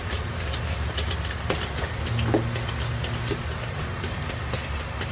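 A gloved hand squeezing and working a damp, crumbly powder mixture in a bowl: irregular small crackles and clicks of the crumbling mix and the plastic glove, with one sharper knock about halfway through.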